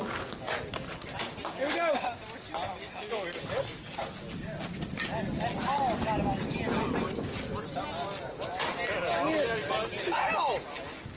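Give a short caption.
Several people talking and calling out indistinctly, with a few short sharp knocks in among the voices.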